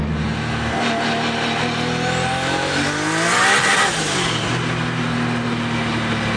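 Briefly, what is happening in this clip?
Car engines running at speed on a street, heard from inside a following car: a steady engine drone.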